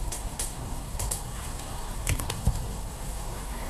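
Scattered clicks of a computer keyboard and mouse, about seven short sharp clicks at irregular intervals, over a faint low hum.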